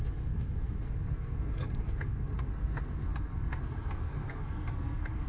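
Steady low rumble of a vehicle driving slowly, heard from inside the cabin. Faint light ticks come roughly every half second.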